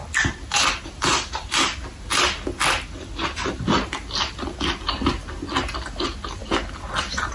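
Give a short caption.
A person chewing crunchy raw vegetables, with quiet, irregular crunches and mouth clicks.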